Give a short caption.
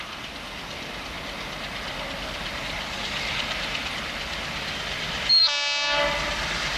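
MLW diesel-electric locomotive approaching with its engine drone growing steadily louder.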